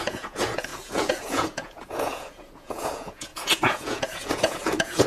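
Close-miked eating sounds: wet chewing and mouth noises mixed with many short clicks of utensils against dishes.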